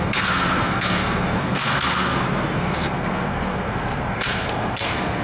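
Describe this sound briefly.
About eight sharp, echoing clicks and knocks at irregular intervals, over a steady low hum.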